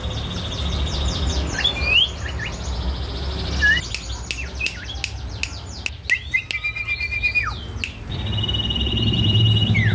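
Caged songbirds singing: long rapid high trills at the start and again from about eight seconds in, sharp falling whistled notes, and a quick run of clicks and chatter in the middle, over a low steady hum.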